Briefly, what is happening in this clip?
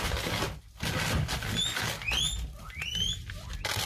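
Plastic packaging and bags rustling and crinkling as craft items are handled.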